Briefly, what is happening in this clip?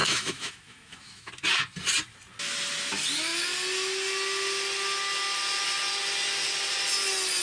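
Light taps and knocks of a pencil and steel ruler on a plywood sheet.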